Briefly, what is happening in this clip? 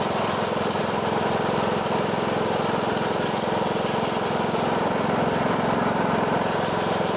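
Riding mower's 12.5 hp Briggs & Stratton engine running steadily while the mower drives along a road.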